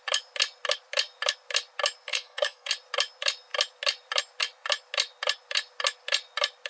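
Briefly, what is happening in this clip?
Clock ticking.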